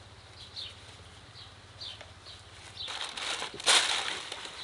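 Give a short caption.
Thin white wrapping crinkling and rustling as it is pulled and tucked over a bull's head on a baking tray, with a few sharp knocks.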